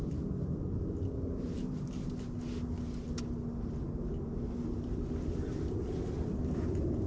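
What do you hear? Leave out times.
A motor running steadily: a low rumble with a steady hum through it, and faint clicking over the top.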